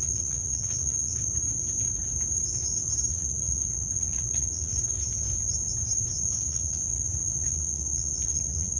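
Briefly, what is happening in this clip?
Night insects, crickets, trilling continuously in one steady high-pitched chorus over a low rumble.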